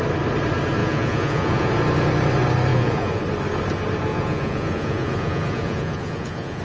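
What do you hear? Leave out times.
Mercedes-Benz Citaro bus heard from inside while under way.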